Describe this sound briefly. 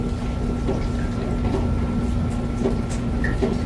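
Water dripping and trickling as a monsoon rain ends, with scattered small drips over a steady low hum and a faint high whine.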